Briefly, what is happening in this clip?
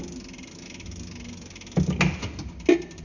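A Howard Miller grandfather clock being wound with a hand crank: scattered knocks and clicks from the crank and winding gear.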